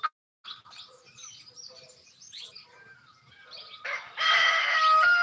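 A rooster crowing once, a loud call beginning about four seconds in and ending on a held note, after a few faint bird chirps.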